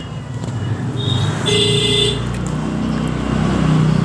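Hilsa fish head pieces frying in hot oil in a kadai, sizzling steadily, the sizzle growing about halfway through. Short vehicle-horn toots sound from outside about a second in, over a low steady hum.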